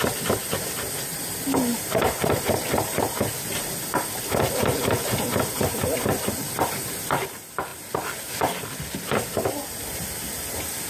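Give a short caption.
A cleaver chopping garlic on a wooden cutting board.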